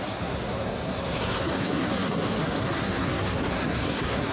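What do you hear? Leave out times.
Ocean surf breaking and washing up a sandy beach in a continuous rush, swelling each time a wave breaks.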